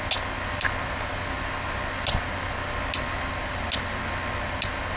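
Six short, sharp clicks, irregularly spaced, from the pointing device used to hand-write on the on-screen whiteboard, over a faint quiet background.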